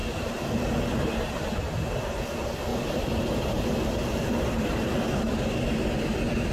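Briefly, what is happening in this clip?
Rooftop air-conditioning and ventilation units humming steadily: a constant low drone with a faint high whine above it, over a low rumble.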